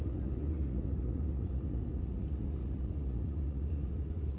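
Steady low rumble of a jet airliner's cabin as the plane rolls along the runway, with engine noise and the wheels on the tarmac blending into one even roar.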